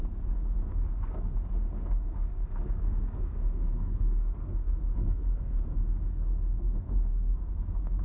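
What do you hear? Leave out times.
Car driving, a steady low road and engine rumble heard from inside the cabin.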